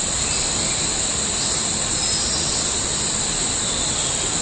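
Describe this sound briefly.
A continuous high-pitched insect chorus, a steady shrill drone that does not change.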